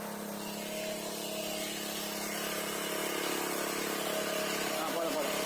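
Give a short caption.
Small petrol engine of a single-wheel power weeder running steadily.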